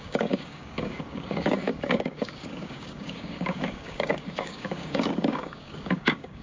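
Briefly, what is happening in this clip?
A wet cast net being handled and thrown.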